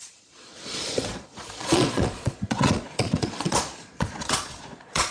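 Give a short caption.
Trading card packs and boxes being handled on a tabletop: cardboard and plastic wrap rustling.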